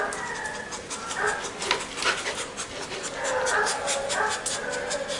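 A dog panting and sniffing while searching cardboard boxes for a scent, with short clicks and scuffs as its nose and paws knock the boxes.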